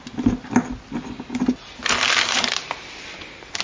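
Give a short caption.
Hands working on an FPV quadcopter on a wooden workbench: sharp clicks and taps of plastic propellers being fitted onto the motors and small parts and tools handled.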